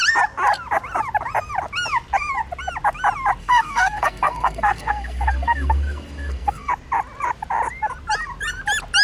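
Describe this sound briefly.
Young puppies whimpering and squealing: many short, high-pitched cries in quick succession.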